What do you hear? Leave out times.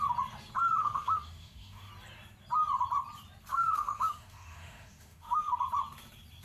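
Zebra dove (perkutut) cooing.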